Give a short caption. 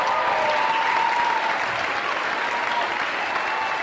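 A large audience applauding, with some voices calling out over the clapping.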